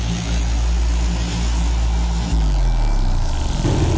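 Heavy Mercedes truck's diesel engine labouring at low revs while pulling a lowboy loaded with an excavator; its pitch drops about two and a half seconds in, and the sound turns rougher and more uneven near the end.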